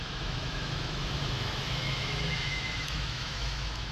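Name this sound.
traffic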